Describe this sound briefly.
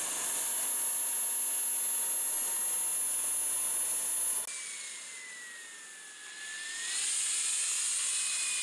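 Radio-controlled model jet's engine running on the ground with a steady high whine and hiss.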